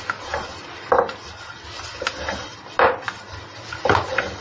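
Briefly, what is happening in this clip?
Long thin wooden rolling pin (oklava) rolling lavash dough on a floured board, knocking against the board.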